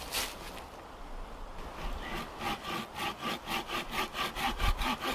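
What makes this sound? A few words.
hand saw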